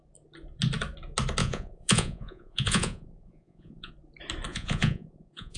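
Typing on a computer keyboard: short, irregular bursts of keystrokes with brief pauses between them.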